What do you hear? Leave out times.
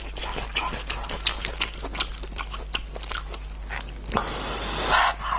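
Close-miked eating of sticky braised pork trotter: biting and chewing, with many wet smacks and clicks of the mouth as the skin and meat are torn off and chewed.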